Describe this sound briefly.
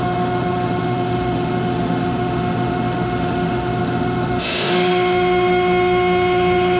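YCM Supermax XV1020A vertical machining center's spindle running free at a few thousand RPM: a steady mechanical hum with a whine of several tones.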